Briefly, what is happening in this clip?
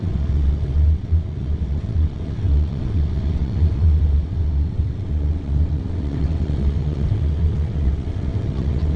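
Embraer 190 airliner's twin GE CF34 turbofan engines at takeoff power heard inside the cabin over the wing, a loud steady rumble through the takeoff roll.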